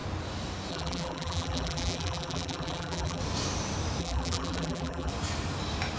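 A steady low background hum, with a few faint clicks and scrapes of a spoon against a non-stick frying pan as food is picked up and pushed around.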